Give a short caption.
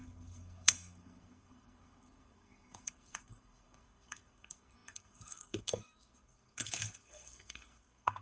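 A small tool prying and scraping at the rubber tabs on the edge of a plastic power bank case.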